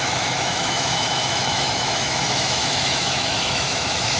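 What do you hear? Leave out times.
Twin-turboprop airliner's engines and propellers running steadily, growing louder as it approaches.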